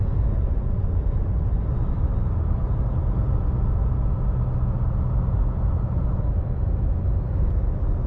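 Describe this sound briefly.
Semi truck on the move, heard from inside the cab.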